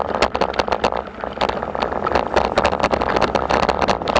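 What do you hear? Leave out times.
Continuous dense rattling and rumbling from a ride over cobblestone paving.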